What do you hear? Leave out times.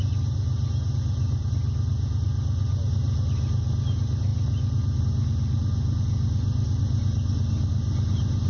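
Diesel freight locomotives rumbling as they approach a grade crossing, a steady deep engine drone that grows a little louder as the train nears.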